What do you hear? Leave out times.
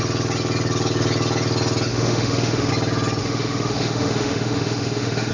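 Engine of a small motorized outrigger boat running steadily under way.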